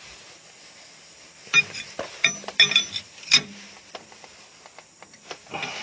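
Sharp metal clinks of a spanner working the 30 mm locknut on a Komatsu PC200-8 excavator's main relief valve as the nut is tightened after the pressure adjustment. A quick cluster of clicks comes in the first half, and a faint scuffing follows near the end.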